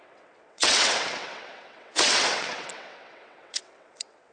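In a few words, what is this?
revolver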